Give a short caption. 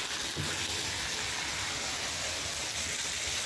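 Smash-burger patties and toasting buns sizzling on a flat-top griddle: a steady frying hiss.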